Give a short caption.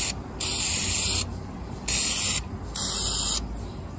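Aerosol spray paint can spraying in about six hissing bursts with short pauses between them.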